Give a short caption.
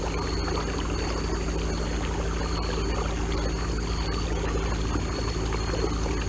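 Watersnake T24 electric trolling motor running steadily, a low even hum with water churning around the propeller. A thin, wavering high whine sits above it.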